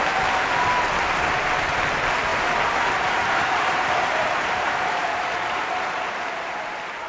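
Crowd applause, steady and dense, gradually fading out toward the end.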